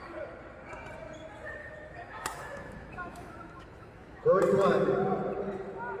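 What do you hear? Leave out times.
Badminton rackets striking a shuttlecock in a rally.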